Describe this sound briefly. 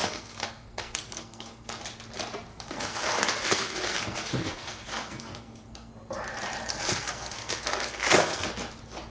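Foil wrappers of Topps Chrome baseball card packs crinkling and tearing as the packs are opened, with the cards sliding and tapping as they are handled and stacked, in irregular bursts of rustling.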